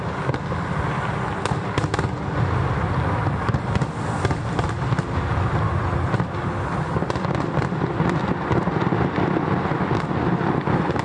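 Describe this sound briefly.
A fireworks display: a continuous barrage of aerial shells bursting, with many sharp pops over a steady, dense low rumble of booms.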